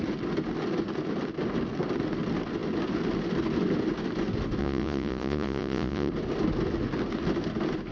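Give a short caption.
Heavy rain drumming steadily on a pickup truck's roof and windshield, heard from inside the cab during a thunderstorm.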